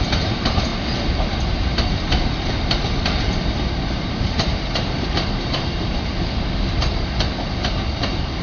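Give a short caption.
Container flat wagons of a long freight train rolling past: a steady rumble of steel wheels on rail.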